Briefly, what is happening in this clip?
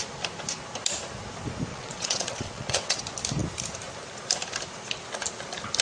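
Irregular small plastic clicks and light knocks as the ink dampers are unclipped and pulled off an Epson inkjet printer's print-head carriage and handled.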